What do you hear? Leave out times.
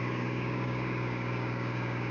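Old cab-over diesel truck climbing a steep dirt track, its engine labouring at high revs under heavy load.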